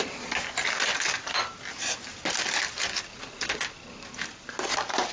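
Small model locomotive parts being handled and set down on a workbench: irregular light clicks and clinks, a few dozen in all.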